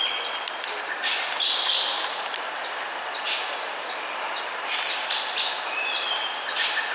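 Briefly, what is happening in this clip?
Wild birds chirping and calling in a dense outdoor chorus, with short high calls and quick trills overlapping one another without a break.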